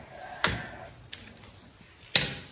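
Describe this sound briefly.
Metal hand tools clinking and knocking as a long-handled ratchet and socket are worked on transmission bolts and tools are picked up and set down: a dozen or so sharp, irregular clanks and clicks with short gaps between.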